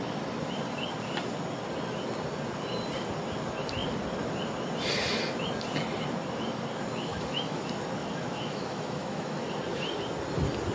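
Soft rustling and small clicks of a schnauzer puppy gnawing a plush toy, with one louder rustle about five seconds in. Underneath are a steady hiss and a faint short chirp repeating about three times a second.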